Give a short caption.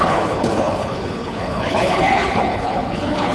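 Tennis balls being hit with rackets and bouncing on an indoor court: several sharp knocks at irregular intervals.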